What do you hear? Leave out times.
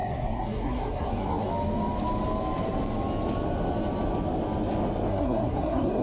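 London Underground Hammersmith & City line train running, heard from inside: a steady rumble with scattered clicks from the wheels on the rails.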